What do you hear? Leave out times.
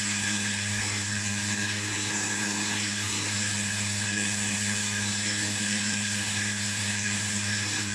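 Walk-behind road saw cutting a slot in the asphalt street: a steady engine hum with the high grinding of the blade in the pavement, running without a break.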